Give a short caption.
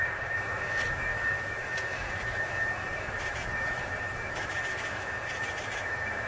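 A distant F-4EJ Kai Phantom II's twin J79 turbojets at low power as the jet rolls out on the runway after landing: a faint, steady high whine. A few short higher calls stand out at times over it.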